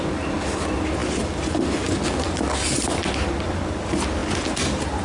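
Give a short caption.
Leather high-top sneakers handled and turned over: soft scattered taps and rustles.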